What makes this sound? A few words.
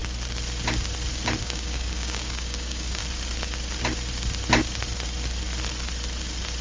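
static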